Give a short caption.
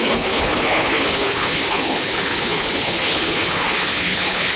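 Supercharged engine of a modified pulling tractor running at full throttle under load while pulling the sled. Its pitch wavers up and down through the pull.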